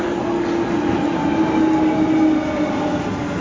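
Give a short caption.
London Underground Jubilee line 1996 stock train pulling into the station: its traction motors whine with a pitch that slowly falls as the train brakes, over wheel noise and clicks from the rail joints. The whine grows louder as the cars draw alongside.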